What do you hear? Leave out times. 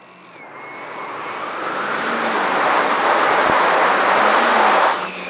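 A 1000mm X-Class FPV racing quadcopter in flight, heard from its onboard camera: motor and 13-inch propeller whine that glides up and down in pitch, with a whistle, under about four swells of rushing air.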